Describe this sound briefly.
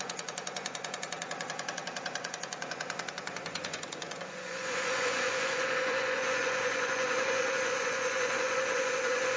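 Air-lift Pullmax reciprocating machine running beading dies at slow speed and long stroke, its ram working rapidly and evenly on 18-gauge steel sheet as a test bead is formed.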